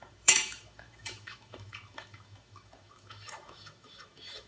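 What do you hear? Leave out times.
Chopsticks clicking and scraping against a pan as pasta is picked up and eaten, with chewing and a couple of noodle slurps.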